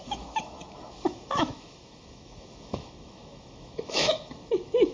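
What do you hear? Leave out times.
A kitten mewing in short, repeated cries.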